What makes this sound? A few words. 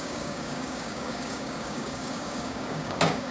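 noise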